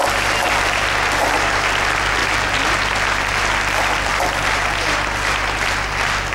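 Audience applauding faintly, dying away slowly.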